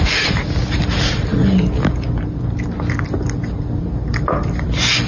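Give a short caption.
Tabby cat eating wet pâté cat food from a dish: soft chewing and mouth sounds with a few sharp clicks scattered through, and some brief rustles.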